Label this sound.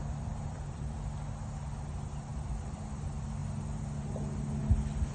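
ambience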